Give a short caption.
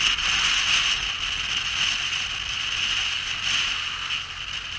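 A vehicle engine running steadily under a strong hiss of rushing air.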